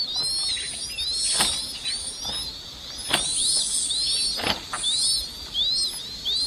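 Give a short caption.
Chinese hwamei nestlings begging for food.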